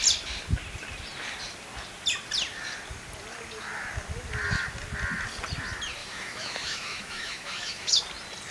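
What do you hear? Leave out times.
Wild birds calling and chirping, many short high calls over and over, with a few low rumbles now and then.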